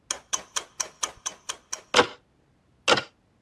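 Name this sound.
clicks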